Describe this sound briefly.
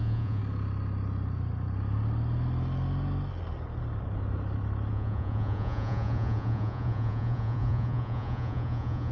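Kawasaki W650's air-cooled parallel-twin engine running steadily on the move.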